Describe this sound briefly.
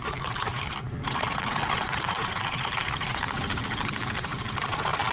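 Coil whisk beating coffee, sugar and hot water into foam in a metal bowl: a fast, continuous clicking and scraping of the wire against the bowl.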